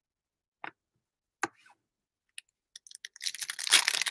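Two light clicks, then a dense crackling, crinkling burst near the end as the foil wrapper of a Select basketball card pack is torn open.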